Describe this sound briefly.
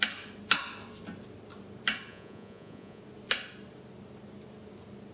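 Silicone-tipped kitchen tongs clicking against a stainless steel Instant Pot inner pot while moving chicken pieces in rice and liquid.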